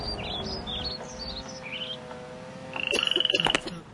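Birdsong: a run of short, falling chirps, then a loud fast trill about three seconds in.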